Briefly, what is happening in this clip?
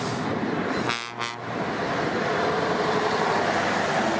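Classic Scania V8 diesel trucks running, with air horns tooting on and off over the engine noise.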